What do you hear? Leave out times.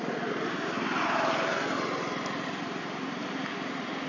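Motor vehicles passing one after another, each swelling up and fading away, several times over.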